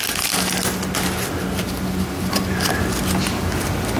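Foil wrapper of a Panini Contenders football card pack crinkling as it is torn open and pulled off the cards. The crinkling stops after about a second and a half, leaving only faint handling.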